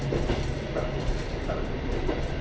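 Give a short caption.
Diesel railcar running on jointed track, heard from inside its rear cab.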